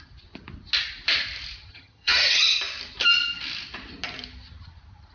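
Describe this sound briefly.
Hand wrench loosening the tensioned bolts on a steel storm shelter lid, giving about ten short, high metal squeaks in uneven groups as the bolts turn.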